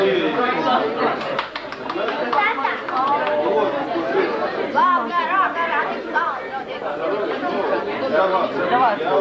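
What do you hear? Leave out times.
Many people talking over one another at once: the steady chatter of a crowded festive table, with no single voice standing out.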